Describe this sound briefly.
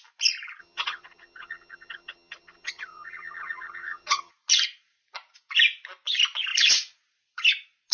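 Budgerigar warbling and chattering on and on, broken by frequent short, sharp chirps.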